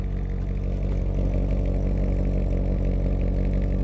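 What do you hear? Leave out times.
2010 Chevrolet Corvette V8 idling steadily at the quad exhaust tips, an even low exhaust note with no revving.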